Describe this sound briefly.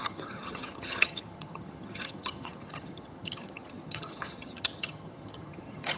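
A person chewing and biting bone-in chicken wings, with irregular crisp crunches and sharp clicks.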